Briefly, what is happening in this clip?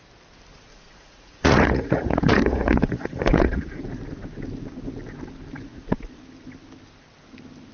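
Speargun fired underwater.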